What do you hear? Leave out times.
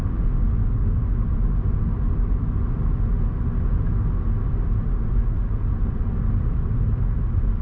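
A car driving along a road: a steady low rumble of tyre and engine noise that stays even throughout.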